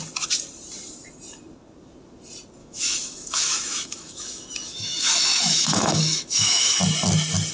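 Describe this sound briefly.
Pencil and eraser working on drawing paper: several bursts of scratchy rubbing.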